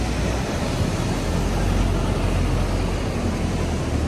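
Steady rushing noise of sea waves breaking over rocks, with a deep, uneven rumble underneath.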